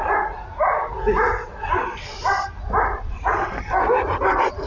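Dogs barking over and over, two to three barks a second, with a short hiss about two seconds in.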